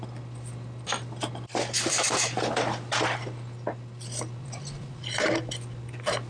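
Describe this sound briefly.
Hand work on small metal chainsaw parts: irregular clicks, taps and scrapes.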